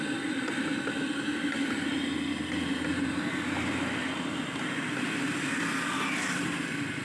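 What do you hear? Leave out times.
Steady engine drone of motor traffic, with a few light clicks and taps over it.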